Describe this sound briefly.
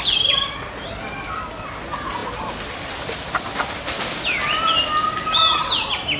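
Many birds chirping and calling, short whistled notes overlapping in a busy chorus over a steady outdoor hiss, with a faint steady high note behind.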